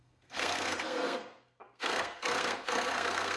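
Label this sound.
impact wrench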